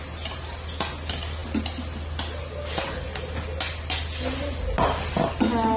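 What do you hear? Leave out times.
A spoon scraping diced carrots out of a ceramic bowl into a stainless steel pot, with scattered clinks and knocks of spoon, bowl and pot rim.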